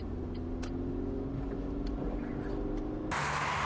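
Low, steady rumble of a car on the move. A little over three seconds in, it switches suddenly to the loud, even hiss of cars driving past on a highway.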